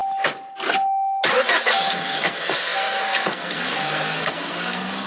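Car sounds: a warning chime dinging over and over, with clicks. An engine starts about a second in and revs up toward the end.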